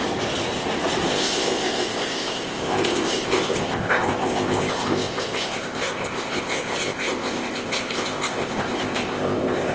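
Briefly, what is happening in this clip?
Container flat wagons of a long intermodal freight train passing close by at speed: a steady, loud rolling noise of steel wheels on the rails with scattered clacks.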